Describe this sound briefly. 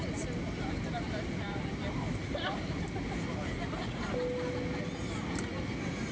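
Steady cabin noise inside an easyJet Airbus A320-family airliner on descent: the even rush of engines and airflow heard through the cabin, with faint passenger voices underneath.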